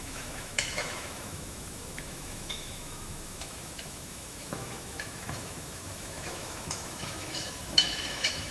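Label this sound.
spoon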